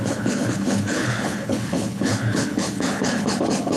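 Marker scribbling on a paper towel: quick, repeated back-and-forth colouring strokes, with a few light taps of the pen tip.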